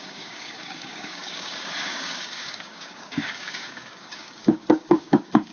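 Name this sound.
pouring seeds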